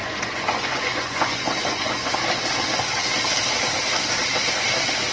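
Puri deep-frying in hot mustard oil in a kadhai while a wire skimmer presses it under: a quiet, steady sizzle with small crackles.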